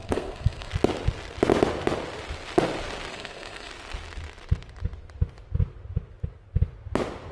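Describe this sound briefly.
Aerial fireworks going off in five quick volleys of low launch thumps and sharp bursting reports. A hiss runs through the first volley.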